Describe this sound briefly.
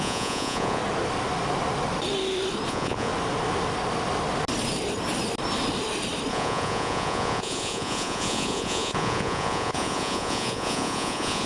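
Angle grinder mounted under a table as a circular saw, running with a steady high whine while its blade cuts sheet stock fed along a guide.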